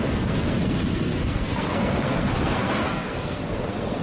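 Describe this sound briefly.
Ocean waves breaking and washing up a sandy beach.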